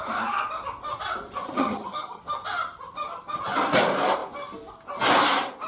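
Chickens clucking in the coop while a shovel scrapes up old wood-shaving bedding and tips it into a metal wheelbarrow, with two louder scraping, rustling rushes in the second half.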